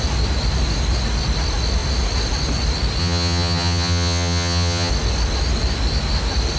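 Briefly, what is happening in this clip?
Insects chirring without a break in one high, fast-pulsing trill.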